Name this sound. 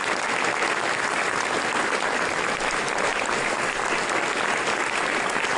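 applause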